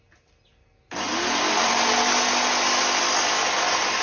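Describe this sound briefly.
Corded jigsaw with a fine-tooth blade cutting a PVC cladding panel lengthwise.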